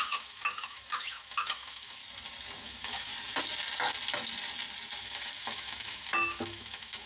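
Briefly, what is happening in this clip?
Chopped garlic and cumin seeds sizzling in hot oil in a small nonstick pan, the tempering (tadka) for lassi, stirred with a spoon.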